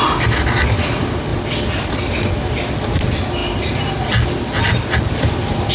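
Marker writing figures on paper: faint, short scratching strokes of the tip, with two louder ticks about two and a half and four seconds in.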